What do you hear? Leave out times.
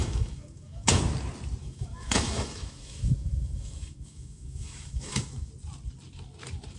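Machete chopping at palm fronds and branches.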